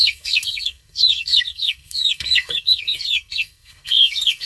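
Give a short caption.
A group of young chicks peeping busily, many short, high peeps overlapping, mixed with short clicks and rustles.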